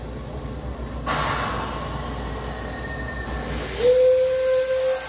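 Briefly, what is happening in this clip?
Shay steam locomotive SL31 hissing steam.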